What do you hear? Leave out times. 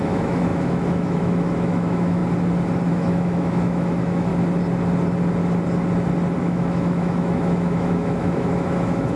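Steady drone of an Airbus airliner in flight, heard inside the passenger cabin: the rush of jet engines and airflow with a steady low hum, unchanging throughout.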